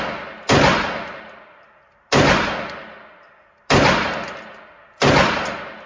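Custom Glock 19X 9mm pistol with a Radian Ramjet compensator, fired at a steady slow pace in an indoor range. There are five shots one to two seconds apart and a sixth at the very end, each sharp report trailing off in about a second of echo off the range walls.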